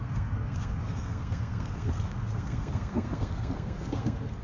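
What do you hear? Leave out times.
Wind noise on the microphone: a low, steady rumble.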